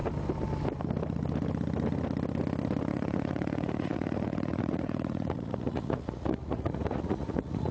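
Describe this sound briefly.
Harley-Davidson Street Glide's V-twin engine running on the move, its pitch rising and falling as the throttle comes on and off through the bends. Wind buffets the microphone throughout.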